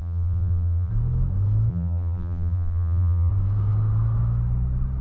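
Volkswagen Polo's engine and exhaust droning low under acceleration, heard from inside the cabin. The revs climb over the first couple of seconds, drop back around three seconds in as for a gear change, then rise slowly again.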